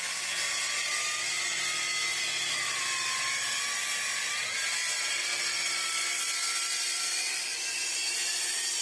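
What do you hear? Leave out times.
Track saw ripping along the edge of a long board, its motor pitch wavering as it works through the cut.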